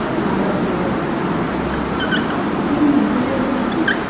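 Whiteboard marker squeaking against the board while writing: a short high squeak about two seconds in and another near the end, over steady room noise.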